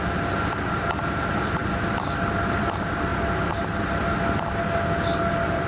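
Class 186 (Bombardier TRAXX) electric locomotive running at speed: a steady rumble and rush of rolling, with a steady high whine over it and a few faint clicks.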